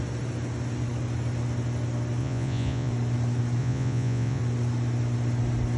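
Steady low hum of a running machine, one even droning pitch with fainter overtones.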